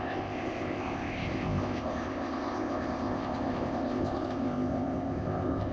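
Jet engines of a formation of aerobatic display jets passing overhead: a loud, steady rushing jet noise. A click and an abrupt change come near the end.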